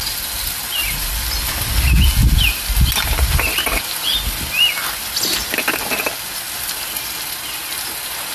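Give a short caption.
Small birds chirping over and over, with bacon sizzling on a griddle over a butane camp stove, and a few sharp clicks and knocks.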